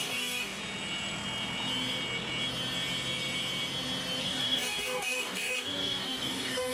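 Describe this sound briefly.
Several car horns honking in long, overlapping blasts over engine and road noise: the celebratory honking of a wedding convoy.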